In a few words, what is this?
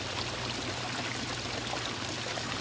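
running water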